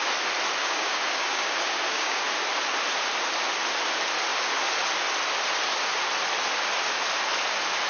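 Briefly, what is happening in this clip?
Heavy rain pouring steadily onto grapevine leaves and a paved yard: a dense, even hiss that holds without let-up.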